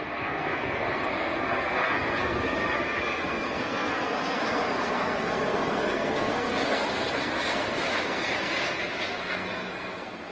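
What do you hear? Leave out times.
Airbus A350-900 airliner on final approach, its two Rolls-Royce Trent XWB turbofans running at approach power.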